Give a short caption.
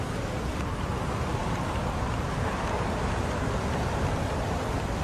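Steady rain mixed with a constant low rumble of city traffic.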